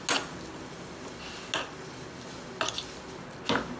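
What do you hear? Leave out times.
Metal spoon clinking and scraping against a ceramic plate while mixing mashed potatoes, about five irregular clinks.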